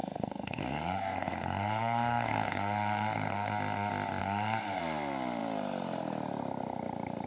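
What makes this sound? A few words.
chainsaw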